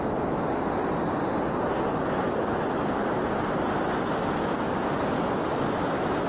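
The Fulda river pouring over a low weir: a steady rush of water.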